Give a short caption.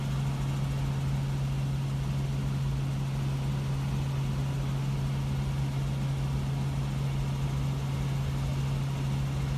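Helicopter in steady flight heard from inside the cabin: an even, unchanging drone of rotor and engine with a strong constant low hum.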